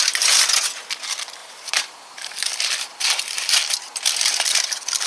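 Aluminium foil crinkling and rustling in uneven bursts as hands open and fold foil parcels, with one sharp click a little over one and a half seconds in.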